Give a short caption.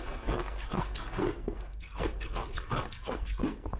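Ice chunks coated in matcha tea powder and milk powder being bitten and chewed close to the microphone: a dense, continuous run of crisp, rapid crunches as the ice breaks between the teeth.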